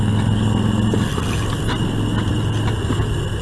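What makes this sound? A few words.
engine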